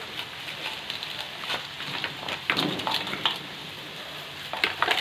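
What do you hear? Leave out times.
Frozen mixed vegetables sizzling in hot oil in a nonstick wok, with irregular crackles and pops, sometimes in quick clusters.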